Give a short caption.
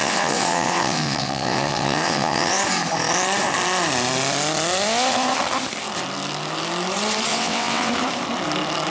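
Drag-race cars' engines revving hard and accelerating down the strip, the pitch repeatedly climbing and dropping through the gears, with tyre squeal from the launch and burnout.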